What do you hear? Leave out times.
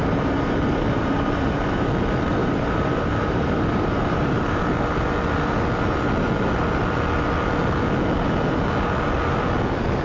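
Royal Enfield Continental GT650's parallel-twin engine running at high speed on the highway, a steady engine tone under a loud rush of wind noise.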